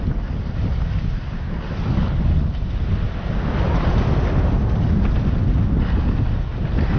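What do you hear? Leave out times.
Wind buffeting the microphone of a camera carried by a downhill skier: a continuous gusty rumble. Over it.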